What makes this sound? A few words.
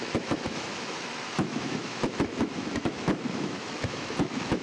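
fireworks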